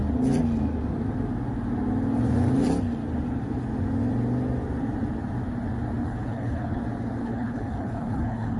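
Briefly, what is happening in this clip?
Car engines heard from inside a moving car during a highway roll race: a steady cruising drone.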